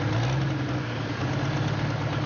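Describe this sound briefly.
Light pro stock John Deere 4840 pulling tractor's 466-cubic-inch turbo diesel idling steadily after a pull.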